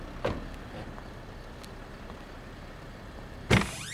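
A low, steady background with a faint click about half a second in, then a sharp, loud click near the end: a door latch or lock being worked as the door is opened.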